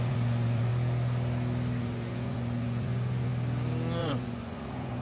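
Hino FM2P truck's P11C diesel engine pulling hard with a loud, steady drone, sounding like it has a broken exhaust pipe. About four seconds in, a sharp falling whine is heard and the engine sound dips briefly.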